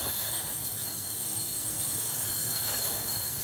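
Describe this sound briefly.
260-amp Hypertherm plasma torch on a CNC table cutting steel plate.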